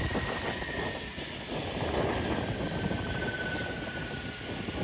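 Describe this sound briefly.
Jet engines of an Airbus A380 taxiing onto the runway: a steady high whine over a rushing engine noise.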